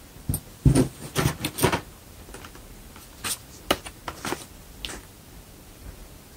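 Hands picking up and handling a plastic blister pack of glitter glue pens: a quick cluster of soft taps and crinkles about a second in, then a few scattered clicks.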